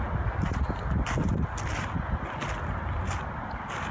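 Footsteps crunching on landscape gravel, a short crunch every half-second or so, with a few louder low thumps about a second in.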